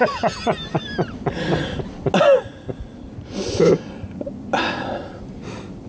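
A man's short bursts of laughter, then a few coughs and sharp breaths.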